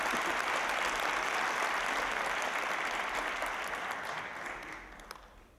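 Concert audience applauding steadily, a dense patter of many hands clapping, fading out over the last two seconds.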